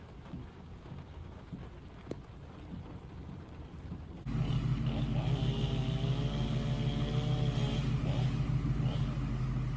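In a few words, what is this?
rain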